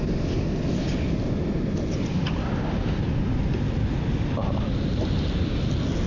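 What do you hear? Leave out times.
A bar of surf wax rubbed fast back and forth over a surfboard deck, a loud scraping rub.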